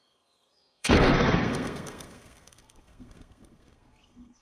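A single rifle shot from a scoped hunting rifle about a second in, very loud and sudden, its echo fading away over the next few seconds.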